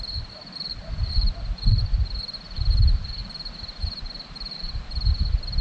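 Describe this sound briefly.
Crickets chirping: a high, evenly pulsed trill repeated without pause. Gusts of wind rumble on the microphone underneath.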